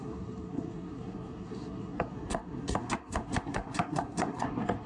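Cleaver chopping vegetables on a wooden cutting board: about two seconds of steady background noise, then a fast run of sharp knocks, about five a second.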